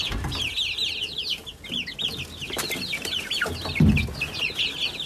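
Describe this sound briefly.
A brood of young chickens peeping without a break.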